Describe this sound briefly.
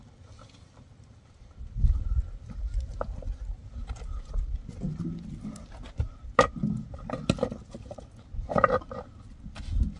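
Scattered knocks, taps and scrapes of cinder blocks being set in place by hand.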